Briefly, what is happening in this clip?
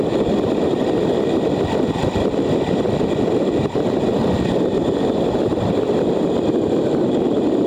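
Steady rush of wind over the microphone mixed with engine and road noise from a motorcycle riding at a constant pace.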